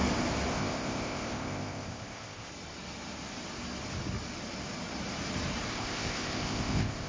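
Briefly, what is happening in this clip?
Locomotive-hauled train of Corail passenger coaches rolling past close by: a steady rumble and clatter of wheels on the rails.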